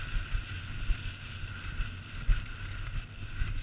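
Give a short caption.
Mountain bike rattling and bumping down a rocky gravel trail, with wind rumble on the helmet-camera microphone.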